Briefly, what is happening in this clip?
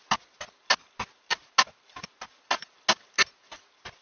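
Carpenter's axe chopping straight down through hemp rope onto a soft cedar board, cut after cut.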